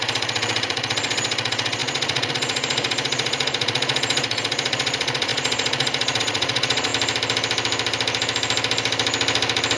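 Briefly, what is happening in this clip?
Tabletop airplane whirl running steadily, its model planes spinning round the post, with an even mechanical hum that keeps one pitch.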